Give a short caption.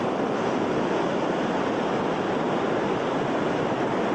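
Vøringsfossen, a 182-metre waterfall, plunging into its gorge.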